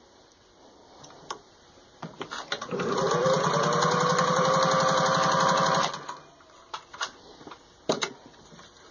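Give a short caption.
Singer 201 sewing machine, driven by its 1950s replacement motor, stitching through three layers of soft leather.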